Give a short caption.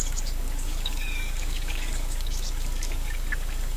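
Red squirrel gnawing open a hazelnut.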